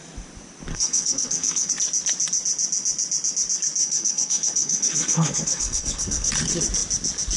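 Insect calling: a loud, high, pulsing buzz, about ten pulses a second, that starts suddenly about half a second in and keeps going.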